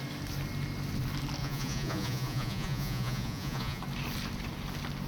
Soundscapes > Urban
car sound 2
Car, passing, studded, tires